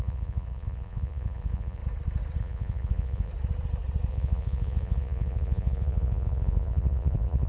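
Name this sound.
motorcycle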